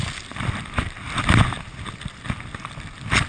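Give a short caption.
Skis turning through deep powder snow.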